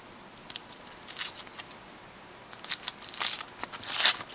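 Foil wrapper of a Kinder Surprise chocolate egg being peeled and torn off by hand. It crinkles in short bursts that come more often after about three seconds.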